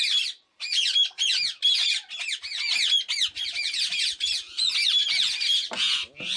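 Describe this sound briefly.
Indian ringneck parakeets squawking: a dense run of short, shrill, harsh calls repeated in quick succession.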